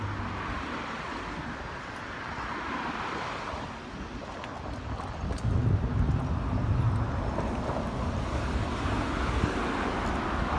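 Outdoor street noise: traffic rumble mixed with wind buffeting the microphone, getting louder about halfway through.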